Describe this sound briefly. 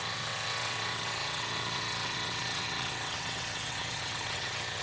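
Milwaukee M12 Fuel stubby 1/2-inch impact wrench hammering steadily as it backs a long threaded bolt out of a wood round. It runs smoothly at an even speed on a 4 amp-hour battery.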